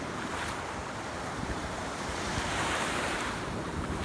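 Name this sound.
waves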